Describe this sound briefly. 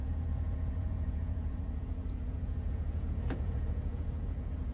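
Semi-truck diesel engine idling steadily, a low drone.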